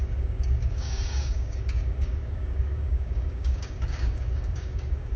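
Steady low background rumble with a faint steady hum, over which come a few short rustles and light ticks as the electric motor, hanging on its chain hoist, is handled and steered by gloved hands.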